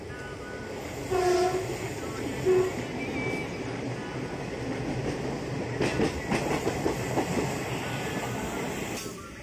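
A train running, with steady rumbling and the rhythmic clatter of wheels over the rail joints. About a second in there is a brief pitched tone.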